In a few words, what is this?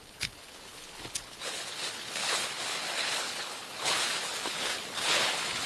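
tent fabric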